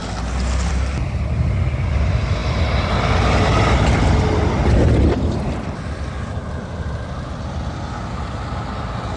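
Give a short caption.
Diesel dump truck with a trailer driving past close by, its low engine rumble changing in pitch as it goes through the gears, with a few short air hisses.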